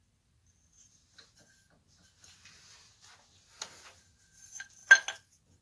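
Pressed-glass chandelier pieces being handled: faint rubbing and scraping of glass, a clink about three and a half seconds in, then a louder, briefly ringing glass clink a second later.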